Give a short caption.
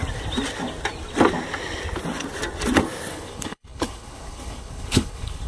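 Irregular knocks and thuds, about six, as a toothed galvanized steel pipe bit is raised and dropped into a hand-bored well hole in wet, sandy soil.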